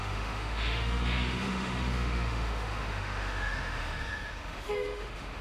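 Heavy diesel truck engine running steadily at a low rumble, with two short hissing puffs about a half and one seconds in.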